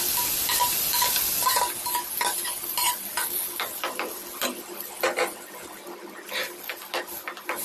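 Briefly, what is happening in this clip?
A spatula stirring and scraping a thick mango and coconut barfi mixture around a non-stick pan, in irregular strokes.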